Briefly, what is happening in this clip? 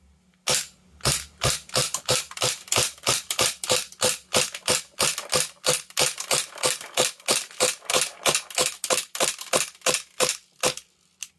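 Armorer Works VX0200 gas blowback airsoft pistol, a Glock 18C copy on 144a gas, firing.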